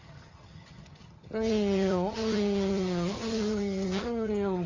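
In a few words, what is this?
dog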